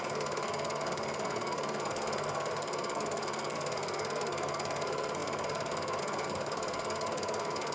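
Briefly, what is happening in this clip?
Cine film projector running: a steady, fast mechanical clatter of the shutter and film-advance claw that does not change.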